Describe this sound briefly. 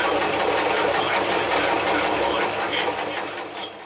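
Janome New Home 110 electric sewing machine running steadily, stitching through thick layers of denim and sailcloth.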